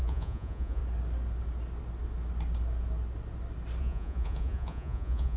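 A steady low hum with a scattering of faint, sharp clicks, some in quick pairs, about eight in all.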